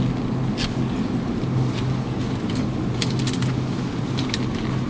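Clear plastic quail-egg cartons being handled, giving scattered crinkles and clicks about a second in and again over the last couple of seconds. Under them runs a steady low hum.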